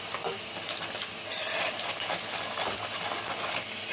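Hot oil sizzling in a wok as deep-fried breaded bread pockets are lifted out on a perforated steel skimmer, with scattered crackles. A louder burst of sizzling comes about one and a half seconds in.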